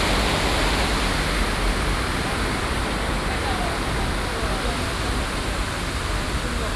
楊廷理古道, 雙溪區新北市 - Stream sound
In the mountains, Stream sound, the ancient trail
Sonu PCM D100 XY